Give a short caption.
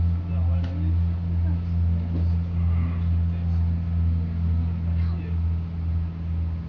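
Underfloor diesel engine of a Class 142 Pacer railbus heard from inside the carriage.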